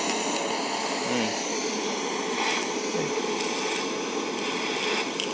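Gas torch lit with a sharp click and burning with a steady hiss. The flame is heating a clogged motorcycle oil filter screen to burn off its carbon crust.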